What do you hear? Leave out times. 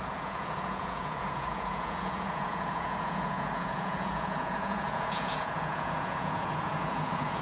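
Model diesel locomotives with onboard sound rumbling as they approach along the track.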